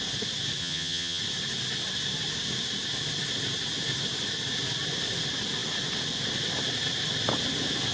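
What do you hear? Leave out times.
Steady high-pitched drone of an insect chorus, unbroken and unchanging in level.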